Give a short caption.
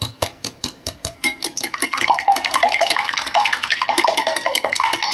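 Eggs knocked and cracked on the rim of a glass bowl and dropped in.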